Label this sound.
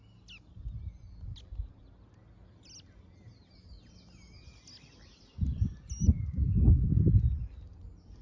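bird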